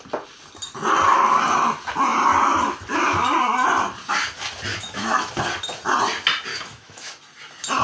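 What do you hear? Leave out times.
Small terrier growling loudly over an empty soy sauce bottle it is pawing and mouthing: a worked-up, playful guarding growl.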